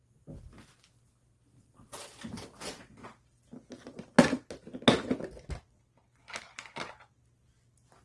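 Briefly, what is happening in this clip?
Plastic action figures and packaging being rummaged through and handled in a plastic storage bin: a few scattered small clicks.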